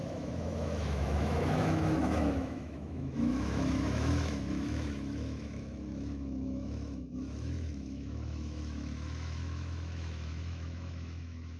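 Red Toyota rally pickup's engine revving hard as it speeds past on a dirt track, loudest about two seconds in, then running on at high revs as it pulls away.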